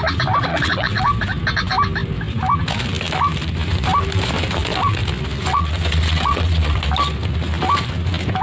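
A white-breasted waterhen caught in a wire snare, flapping and thrashing from about three seconds in. Under it, a short rising call note repeats evenly about twice a second.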